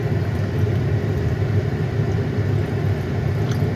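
Steady low mechanical rumble of background machinery, with a faint light tick near the end.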